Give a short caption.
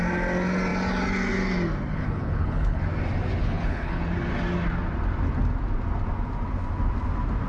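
Steady road and engine noise of a car driving, heard from inside the cabin.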